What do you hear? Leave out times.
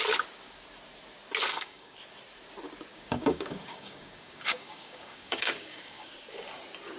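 Plastic containers handled on a wooden table.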